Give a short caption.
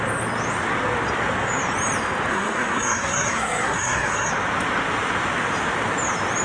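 Steady city background noise like distant road traffic.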